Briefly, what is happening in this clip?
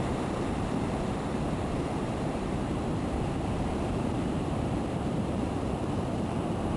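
Ocean surf washing up the beach, mixed with wind rushing over the microphone as a steady loud noise.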